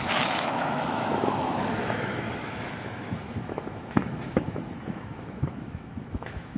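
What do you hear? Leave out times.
Aerial fireworks going off in the distance.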